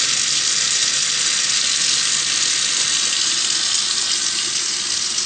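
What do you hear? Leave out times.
Kitchen faucet running a steady stream into a stainless sink.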